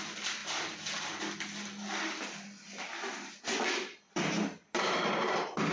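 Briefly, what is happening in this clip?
Dishwasher's lower wire dish rack rolled out on its rails and lifted out, with irregular rattles, clatters and knocks of metal and plastic handling.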